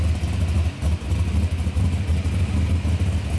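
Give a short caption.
A 1970 Chevrolet Chevelle SS's V8 running with a deep, steady exhaust note as it rolls slowly and pulls away.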